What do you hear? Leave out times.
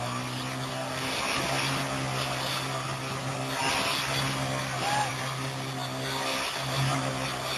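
Hero Honda CBZ single-cylinder motorcycle engine held at high revs while the bike is spun round on its side in loose dirt.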